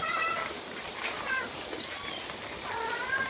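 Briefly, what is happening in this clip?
Scottish fold kitten meowing.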